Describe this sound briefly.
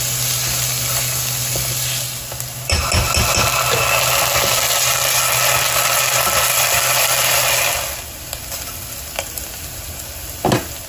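Food sizzling in a frying pan as it is stirred, with a few sharp knocks of a utensil against the pan.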